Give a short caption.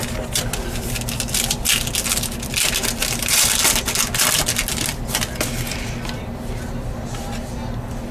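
A trading-card pack's wrapper being torn open and crinkled by hand.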